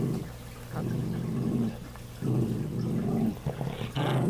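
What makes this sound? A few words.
dog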